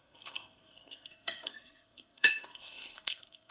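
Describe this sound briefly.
A person eating close to the microphone: chewing, with a metal fork and spoon clinking and scraping on a plate.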